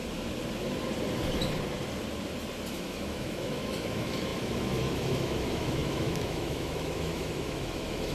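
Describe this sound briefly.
Interior of an articulated Mercedes-Benz Conecto city bus on the move: the OM470 diesel engine and ZF automatic gearbox running under road and cabin noise, the engine note rising and falling with changes in speed.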